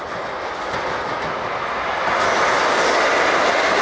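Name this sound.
train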